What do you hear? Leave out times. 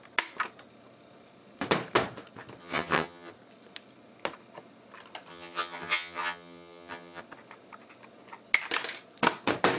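Irregular sharp clicks and snips of diagonal cutters cutting the twisted tie wires that hold a model to its cardboard base, with knocks from the cardboard being handled.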